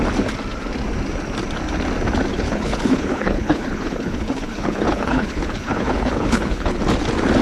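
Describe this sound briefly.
Mountain bike riding down a dirt singletrack: tyres rolling over dirt and leaves, with frequent rattles and knocks from the bike over the rough ground, and wind on the microphone.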